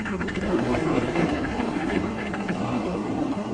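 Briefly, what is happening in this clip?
Ducks quacking.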